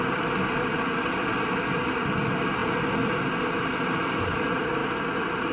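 Butane jet torch lighter burning with a steady hiss of its flame.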